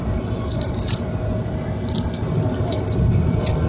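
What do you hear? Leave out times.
Metal chain sinkers and snail shells in a wet cast net clinking and rattling in irregular sharp clicks as the net is handled, over a steady background hum.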